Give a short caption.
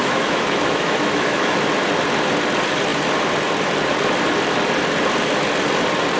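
2007 Hyundai Sonata's 3.3 V6 idling steadily with the A/C running: an even, unchanging engine-bay running noise.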